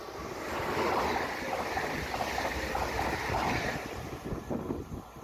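A double-deck Bombardier Regio 2N electric train passing at speed: the rush of the train and its wheels on the rails builds quickly, stays loud for about three seconds with a fast clatter of wheels over the track, then fades quickly once it has gone by.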